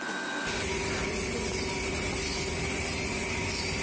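Steady hissing noise with a faint steady hum, cutting in suddenly just after the start and running on unchanged, with a couple of faint ticks.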